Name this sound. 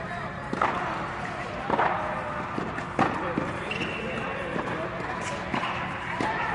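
tennis ball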